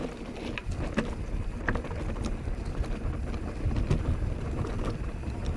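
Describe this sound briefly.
Mountain bike descending dry dirt singletrack: tyres rolling and crunching over the trail, wind rushing on the microphone as a low rumble, and scattered sharp clicks and rattles from the bike over bumps.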